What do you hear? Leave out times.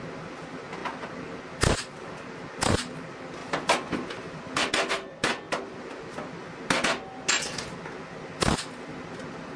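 Hammer tapping on the sheet-steel fender along its tack-welded seam: about a dozen sharp metallic taps, irregularly spaced, some in quick clusters.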